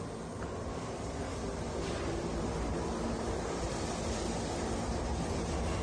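Water spraying steadily from a hose onto the ground, an even hiss that slowly grows louder.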